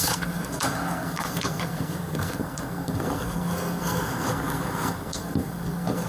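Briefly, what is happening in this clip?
Craft knife cutting through glued layers of poster board on a cutting mat.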